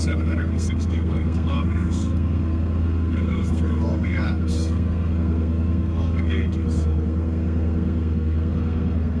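Ford Mustang GT 5.0-litre V8 with a Roush exhaust idling steadily, heard from inside the cabin.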